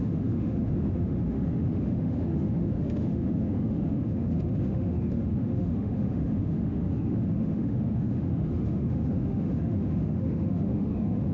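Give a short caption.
Airliner cabin noise of an Airbus A320-232 in its initial climb just after takeoff: its IAE V2500 turbofans at climb power make a dense, steady low rumble, with a faint steady hum above it.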